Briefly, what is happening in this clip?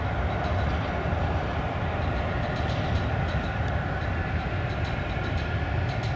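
Boeing 737-800's CFM56 turbofan engines rumbling steadily as the jet rolls along the runway after landing.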